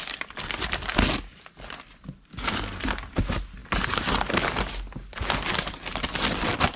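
Old, crumpled newsprint crinkling and rustling in several bursts as the newspaper is handled and opened out by hand.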